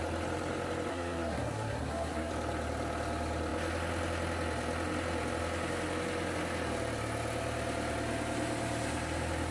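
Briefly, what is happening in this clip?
Kato crawler excavator's diesel engine running steadily and loud.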